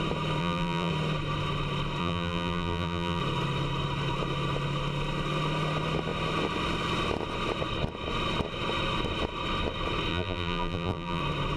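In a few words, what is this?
race car engine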